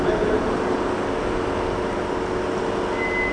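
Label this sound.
machinery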